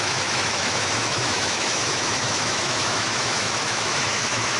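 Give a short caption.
Floodwater from an overflowing pond pouring over a low stone edge into a churning cascade, a steady loud rush of falling water.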